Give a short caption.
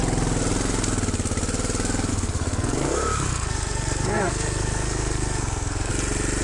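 Trials motorcycle engine running at low revs with repeated short throttle blips, each a quick rise and fall in pitch, as it is ridden slowly down a steep, rocky slope.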